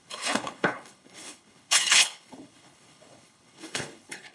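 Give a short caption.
A knife scraping along the inside of a metal loaf pan to loosen a baked loaf of bread, among irregular clanks and knocks of the pan being handled, tipped and set down.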